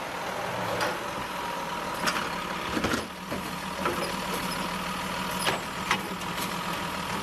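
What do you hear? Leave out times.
Automated side-loader garbage truck with its diesel engine running while the hydraulic arm grabs, lifts and empties a wheeled trash cart.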